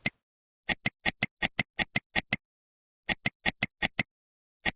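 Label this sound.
clicks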